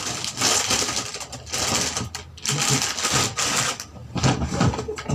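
Clear plastic gift packaging crinkling and rustling as it is handled, in uneven bursts with a few sharper crackles. The loudest crackle comes about three seconds in.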